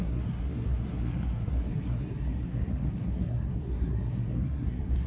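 Steady low rumble of wind buffeting a phone's microphone.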